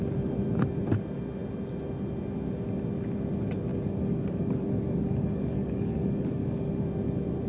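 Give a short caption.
Cabin noise of a Tu-154B-2 airliner during start-up.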